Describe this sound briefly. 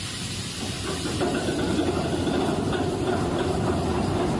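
Ship's diesel generator being air-started: a loud, steady hiss of compressed starting air.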